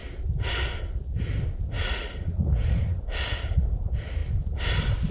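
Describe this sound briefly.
A climber breathing hard and fast from the effort of hauling up steep granite on a cable.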